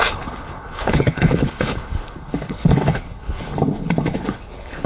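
Irregular knocks and thumps as a car tyre on a steel wheel is handled and turned over on a tree stump beside a manual tyre changer, loudest about three seconds in.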